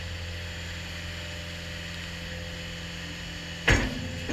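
Caterpillar 279D compact track loader's diesel engine running steadily as its loader arms and bucket are worked. Near the end come two sharp knocks, about a second apart, which are the loudest sounds.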